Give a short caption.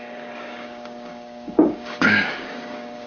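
Steel parts of a Brown & Sharpe dividing head being fitted together by hand.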